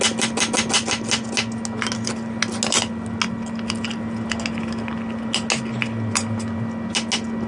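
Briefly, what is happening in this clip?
Knife chopping food on a cutting board.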